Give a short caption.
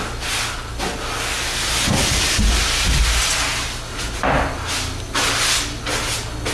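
A wide applicator brush swishing across a sanded wood floor as it spreads waterbased finish in passes, with a few sharp knocks and bumps.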